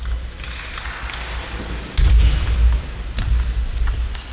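Table tennis ball clicking sharply off the rackets and the table during a rally, several light strikes in a few seconds. A heavy thump about two seconds in is the loudest sound.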